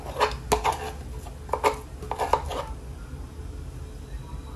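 Metal spoon clinking and scraping against a saucepan while curry paste is stirred into boiling water. There is a quick run of about eight clinks, a pause, then one more clink near the end.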